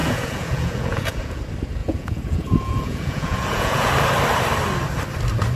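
Tow truck's engine running under load as the truck tries to drive out of deep snow where it is stuck, revving up in the last couple of seconds.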